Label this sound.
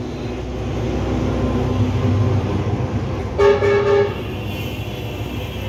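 vehicle horn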